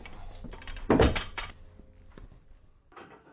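Metal clanks and knocks of weight plates and barbell against a steel power rack, with one heavy clank about a second in, then dying away.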